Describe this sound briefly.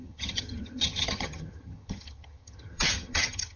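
Fingers handling a roll of washi tape on a tabletop: scattered light clicks and taps.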